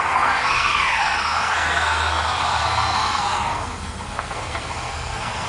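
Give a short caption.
WLToys A959 Vortex electric 4WD RC buggy driving on asphalt: its motor and gears whine, the pitch sweeping up and down with the throttle.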